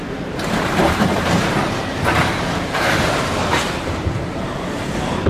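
A man climbing aboard an aluminum fishing boat on its trailer: irregular scuffing and clattering of footsteps and handholds on the hull and deck, then one loud thump about five and a half seconds in.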